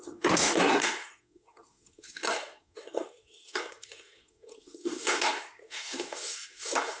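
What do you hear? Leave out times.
Foam seat insert of an Ingenuity Baby Base 2-in-1 booster seat being worked against the seat's hard plastic shell.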